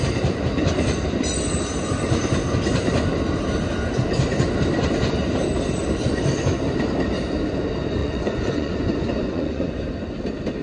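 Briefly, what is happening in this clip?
Amtrak passenger train passing at speed.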